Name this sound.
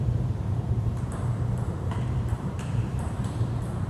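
table tennis ball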